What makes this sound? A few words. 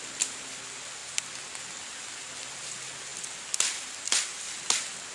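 rain and sticks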